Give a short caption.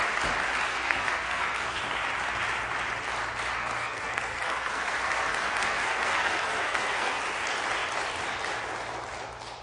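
Audience applauding to greet the performers as they come on stage.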